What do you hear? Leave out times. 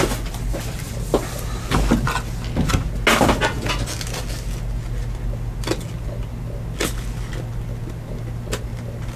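Plastic card supplies being handled.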